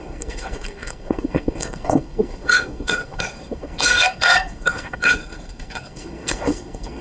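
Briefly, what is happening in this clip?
Close-miked wet chewing and lip smacks of someone eating a soft, creamy dessert.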